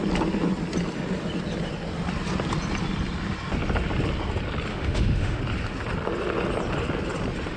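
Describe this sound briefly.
Mountain bike riding down a dirt trail.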